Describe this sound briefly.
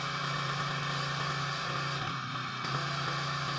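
Pressure washer's engine running steadily under load, with the hiss of the high-pressure water spray on the driveway.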